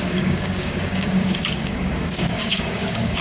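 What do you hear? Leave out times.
Gloved hands crushing and crumbling dry sand-cement lumps into a basin: gritty crunching and crackling, with sharper cracks now and then as pieces break. A steady low rumble runs underneath.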